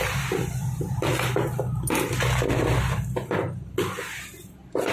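A spoon stirring oily, spice-coated raw mango pickle pieces in a plastic tub: irregular scraping and clicking strokes over a low steady hum.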